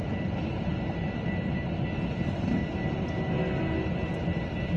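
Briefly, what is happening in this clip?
Railroad crossing warning bell ringing steadily while the crossing gates lower, over a constant low rumble.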